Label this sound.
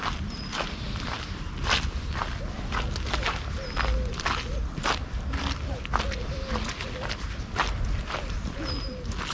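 footsteps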